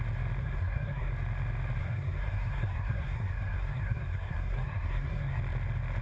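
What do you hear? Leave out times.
Motorcycle cruising at steady road speed: engine running and wind rushing over a fender-mounted action camera, making a constant, heavy low rumble with no change in throttle.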